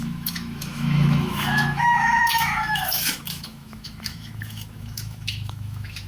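A rooster crows once, starting about one and a half seconds in and lasting about a second and a half. Small clicks of people eating rice by hand are heard around it.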